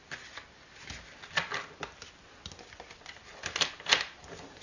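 A tarot deck shuffled and handled by hand: irregular soft slaps and flicks of cards, ending with a card dealt onto the table.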